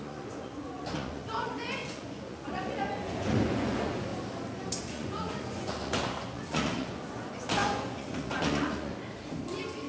Couloir du Bâtiment, collège de Saint-Estève, Pyrénées-Orientales, France - Ambiance de couloir 1er étage, cours d'espagnol
Preneur de son : Anthony
17 March 2011, ~16:00